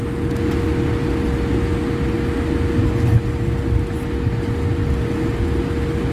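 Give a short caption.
Jet airliner cabin noise during taxi after landing: a steady low rumble with a steady mid-pitched hum over it.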